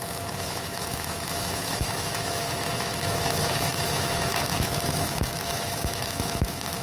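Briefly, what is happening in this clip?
Stick-welding arc from a 2.6 mm E6013 rod at maximum amperage on a MOSFET inverter welder.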